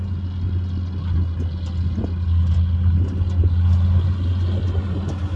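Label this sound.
truck engine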